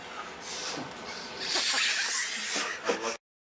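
A person blowing hard into the valve of an inflatable beach ball: a short breathy rush of air, then a longer, stronger one. The sound cuts off suddenly shortly before the end.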